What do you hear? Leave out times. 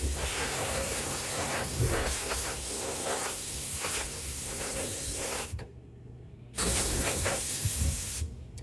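Hand-held pneumatic tool running on sheet metal, a steady mechanical drone.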